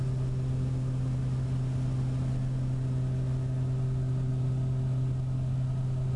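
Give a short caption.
Cockpit noise of a Beechcraft King Air B100's twin Garrett TPE331 turboprop engines and propellers in cruise-to-approach flight: a loud, steady drone with a strong low hum and several higher tones above it, the upper tones slowly swelling and fading.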